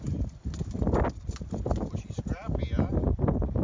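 Men's voices calling out on an open fishing boat, over a steady low rumble of strong wind on the microphone.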